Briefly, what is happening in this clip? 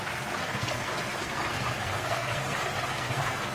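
Water trickling steadily in an abandoned mine working, an even hiss with no distinct events.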